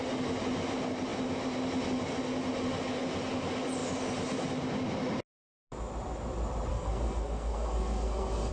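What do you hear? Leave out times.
Class 66 diesel locomotive passing at the head of a long freight train of box wagons.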